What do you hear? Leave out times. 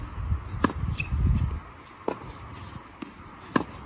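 Tennis racket strings striking the ball in a groundstroke rally.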